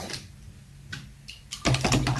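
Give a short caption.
Water sloshing in a plastic tub as a plastic bottle is held under the surface to fill it.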